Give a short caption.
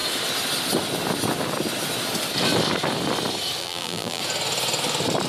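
Strong dust-storm wind blowing steadily, buffeting the microphone.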